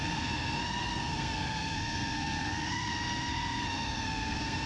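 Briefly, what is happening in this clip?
Cinelog 35 FPV drone's brushless motors and propellers whining at a steady cruising throttle, the pitch wavering slightly with small throttle changes. Heard from the onboard camera, with a rush of prop wash and wind underneath.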